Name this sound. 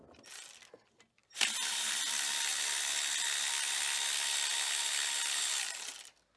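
power tool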